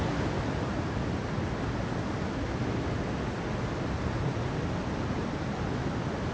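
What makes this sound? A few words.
stream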